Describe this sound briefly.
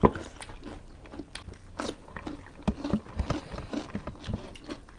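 People chewing and crunching through a meal of fried chicken, cucumber and raw greens eaten by hand, with a sharp crunchy bite now and then.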